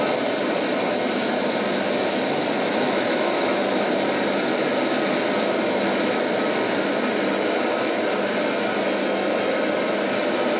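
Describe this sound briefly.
A loud, steady wall of noise from a live experimental noise performance: a dense drone with no beat, breaks or clear pitch changes.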